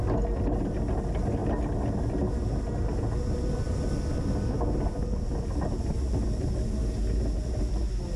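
Linde H20 EVO forklift running steadily while plowing snow, with a steady hum that fades partway through and comes back near the end.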